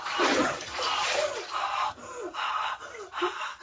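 A person's sharp, nervous breaths and gasps with several short falling cries, bracing before stepping into ice-cold bathwater.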